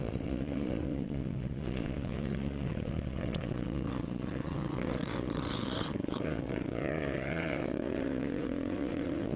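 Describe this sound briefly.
Motocross dirt bike engine heard on board, revving up and dropping back over and over as the rider accelerates, shifts and backs off around the track.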